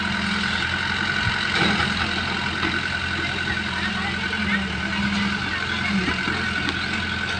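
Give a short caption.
Diesel engines of an excavator and a tractor running steadily at a low, even hum.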